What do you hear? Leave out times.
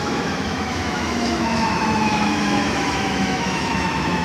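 Helsinki Metro M100-series train pulling into an underground station platform, its rumble growing louder as it comes alongside. A whine from the train falls steadily in pitch as it slows to stop.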